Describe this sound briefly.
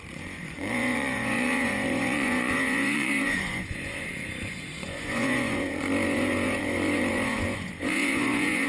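Motocross bike engine heard from the rider's helmet, revving up and down in repeated surges as it accelerates, shifts and backs off through the lap, with a few sharp knocks along the way.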